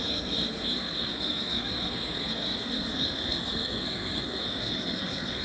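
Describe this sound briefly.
Steady chorus of night insects, a continuous high trill with a fast, even pulse.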